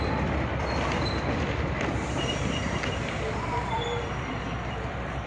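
Heritage train running along the track, heard from the moving train: a steady rumble of wheels on rails with a few sharp clicks and brief faint squeals.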